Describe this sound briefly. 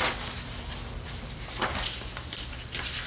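Room tone with a steady low hum, broken by about five brief, soft knocks or handling sounds.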